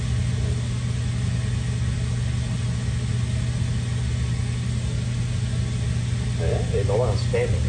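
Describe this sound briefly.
Steady low mechanical hum of a running kitchen appliance motor.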